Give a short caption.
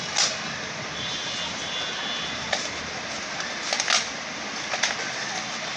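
Scattered sharp clicks and taps over a faint background hiss, from handling a toy RC car's cardboard box insert and its small plastic parts.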